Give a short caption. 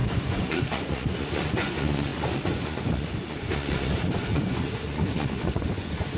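Passenger train running at speed, heard from aboard a carriage: a steady, loud rumble of wheels on rails, with irregular clicks as the wheels pass over the rail joints.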